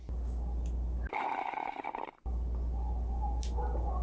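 A person slurping a sip of drink from a mug, one rough, noisy slurp about one and a half seconds in. A steady low hum lies under it.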